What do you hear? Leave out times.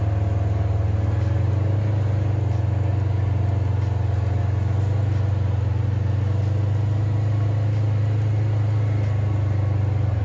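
Side-by-side UTV engine running steadily while cruising along a dirt trail, heard from on board as a constant low drone.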